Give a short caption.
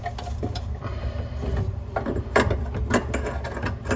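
Chrome tubular drain trap being worked loose by hand: slip nuts turned and the trap pieces shifted, giving scattered small clicks, scrapes and knocks of metal parts.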